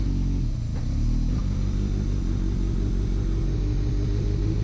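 Kawasaki Ninja ZX-6R inline-four sport bike with an Akrapovič exhaust running on the road, its engine note steady and loud. The pitch dips briefly about half a second in and then holds steady again.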